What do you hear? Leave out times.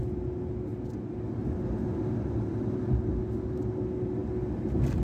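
Road and engine noise of a truck driving at highway speed, heard from inside the cab: a steady rumble with a held hum that drops out and returns a few times.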